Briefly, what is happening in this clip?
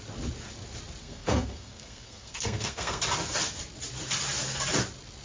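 Scattered knocks and rustling from someone handling things off-microphone.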